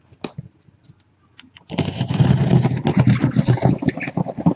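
A blade slitting heavy packing tape along a cardboard box's seam: a few scattered clicks, then, about two seconds in, a dense crackling run of small ticks and scratches lasting nearly three seconds.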